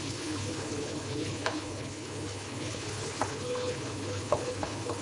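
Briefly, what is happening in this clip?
Tomato and eggplant masala sizzling in a nonstick kadai while a wooden spoon stirs it. About a dozen sharp taps of the spoon against the pan come through the sizzle.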